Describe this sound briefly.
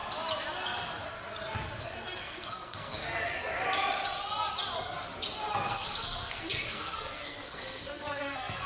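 A basketball being dribbled on a hardwood gym floor, with short sharp bounces, under shouting voices of players and spectators that echo around the gym.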